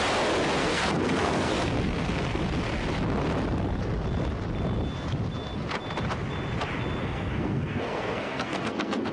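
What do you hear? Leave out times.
Loud freefall wind rushing over the camera microphone during a tandem skydive.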